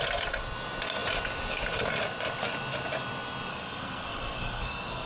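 Microfiber towel rubbing across a car's painted door panel wet with waterless wash, in two scratchy wiping strokes that stop a little over two and a half seconds in.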